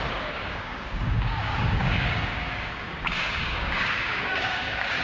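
Hockey game play on a rink: a run of sudden, sharp scraping hits and thuds over a steady noisy rink background, with the hits coming more often in the second half.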